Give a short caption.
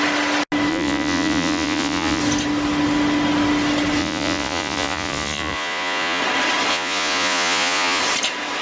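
Haas wafer baking line machinery running: a steady hum under a continuous clatter and rush of conveyors, drives and chains.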